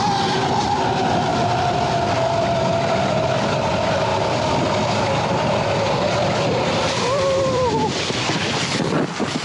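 Sur-Ron electric dirt bike's motor whining over heavy wind noise on the microphone while riding. The whine slowly falls in pitch, rises briefly about seven seconds in, then drops away, and the overall level falls about nine seconds in, leaving mostly wind.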